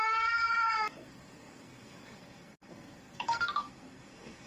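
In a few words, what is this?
cat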